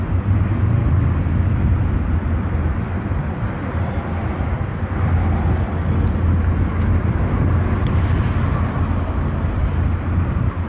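Steady low outdoor background rumble in an open parking lot, with a few faint clicks.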